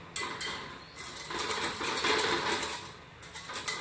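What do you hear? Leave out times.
Wire balloon whisk beating a thick cream cheese batter in a glass bowl, its wires ticking and scraping rapidly against the glass, with two brief pauses.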